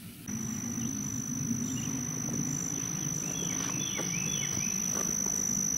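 Field ambience: a steady, high-pitched insect trill starts about half a second in and holds, with a few short chirps around the middle and a low rumble underneath.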